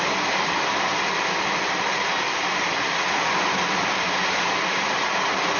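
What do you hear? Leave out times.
Sanriku Railway diesel railcar running through a tunnel, heard from inside the car: a steady, loud noise of engine and wheels on rail.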